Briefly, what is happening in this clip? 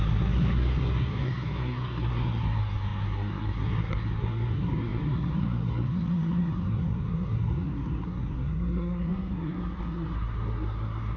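Kubota M6040 SU tractor's four-cylinder diesel engine running steadily under load as it pulls a rotary tiller through flooded paddy mud, growing slightly fainter as it moves off.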